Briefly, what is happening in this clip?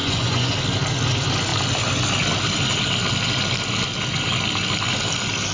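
Small circulation pump running steadily while water gushes and bubbles through tubes into a plastic tank, with a low hum under the noise of the water.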